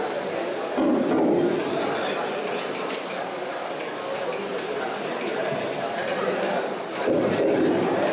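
People talking in a large hall: voices coming through a stage microphone and the room. They are louder about half a second in and again near the end.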